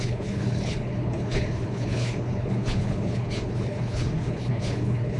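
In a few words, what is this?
arm swish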